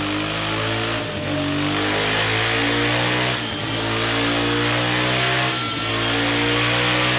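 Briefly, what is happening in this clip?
Honda CRF1000L Africa Twin's parallel-twin engine revving through a Scorpion Serket Parallel full-system exhaust with its dB killer fitted, in a run on a rolling-road dyno.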